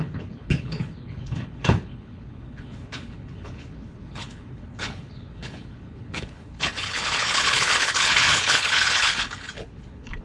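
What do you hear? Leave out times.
Motorcycle lift being worked under a heavy touring motorcycle, with scattered metallic clicks and clanks.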